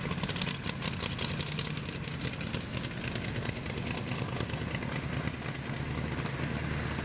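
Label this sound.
truck engine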